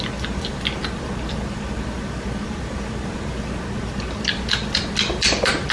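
Mouth smacks and chewing while tasting a freshly blended blackberry drink with seeds and pulp in it. A few faint clicks near the start, then a fast run of sharper smacks, about four a second and growing louder, over the last second and a half.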